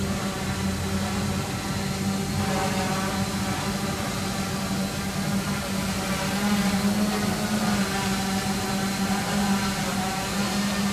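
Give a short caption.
Quanum Venture quadcopter hovering, its electric motors and propellers giving a steady buzz of several tones that drift up and down in pitch with the throttle.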